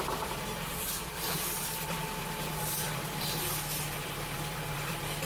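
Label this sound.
car engine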